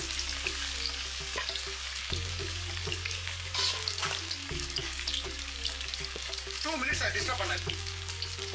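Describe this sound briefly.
Batter-coated cauliflower pieces deep-frying in hot oil in an aluminium kadai, sizzling steadily. Now and then a metal slotted spoon scrapes and knocks against the pan as the pieces are turned.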